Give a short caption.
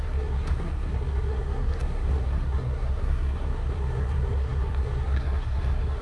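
Large truck engine idling steadily, a loud, low, even rumble.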